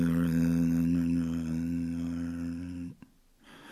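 A low sustained droning tone, steady in pitch, that slowly fades and stops about three seconds in.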